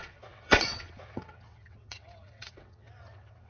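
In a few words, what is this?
gunshot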